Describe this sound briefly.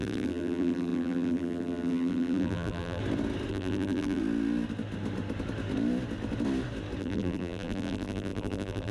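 KTM 250 XC two-stroke dirt bike engine being ridden on a trail, the revs climbing and falling again and again as the throttle is worked.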